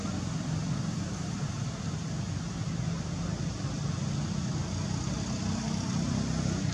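Steady low rumble with a hiss over it, an unbroken background noise with no animal calls standing out.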